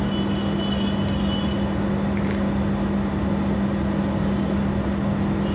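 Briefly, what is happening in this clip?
Steady low machine hum over constant room noise.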